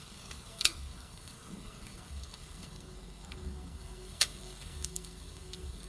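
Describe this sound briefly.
Beef sizzling over charcoal on a metal grill grate, with three sharp clicks of metal tongs on the meat and grate.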